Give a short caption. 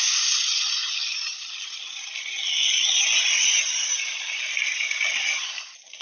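Bacon strips frying in a hot pan on a camp stove.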